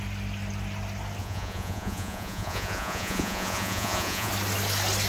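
Water trickling and pouring through a koi pond's filter system and return, over a steady low electrical hum. The water gets louder toward the end.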